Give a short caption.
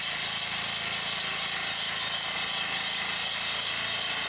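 Kalis power weeder's 5 hp Greaves Cotton single-cylinder diesel engine running steadily under load, its front rotary blades churning soil and throwing it up into ridges.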